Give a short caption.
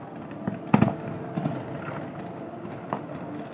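Fireworks going off: scattered bangs and cracks.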